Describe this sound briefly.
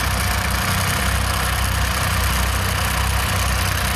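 Nuffield 3/42 tractor's BMC three-cylinder diesel engine running steadily under load while pulling a plough, a low, even engine note.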